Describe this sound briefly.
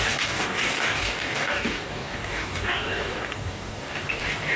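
Plastic sample packaging crinkling and rustling as it is opened by hand and its wrapped contents are pulled out and unfolded.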